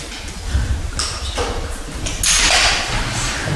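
Laboratory glassware being handled at a bench: a few brief scraping swishes, the loudest about two and a half seconds in, over a low steady room rumble.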